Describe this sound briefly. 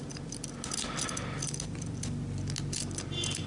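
Steel lock pick raking the pin tumblers of a brass block padlock under light tension: irregular light metallic clicks and scrapes as pins set.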